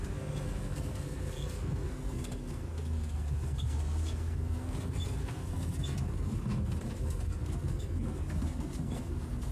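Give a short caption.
Jeep Wrangler's engine running under load as it crawls off-road along a rough track, heard from inside the cab, the rumble swelling and easing with the throttle. Occasional knocks and jolts from the body over the rough ground.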